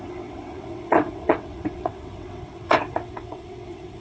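Round plastic fridge-type magnets clicking and tapping as they are handled and set onto a whiteboard: a sharp click about a second in and another near three seconds, each followed by a few fainter taps.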